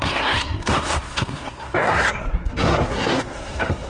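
Snowboard on a metal handrail: a run of loud scrapes and knocks as the board slides along the rail, then comes off it as the rider falls.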